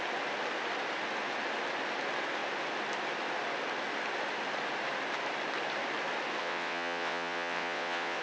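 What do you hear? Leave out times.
Steady rain falling on foliage: an even hiss without breaks.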